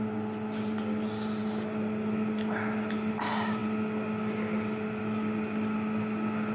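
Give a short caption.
A steady mechanical hum at one constant pitch.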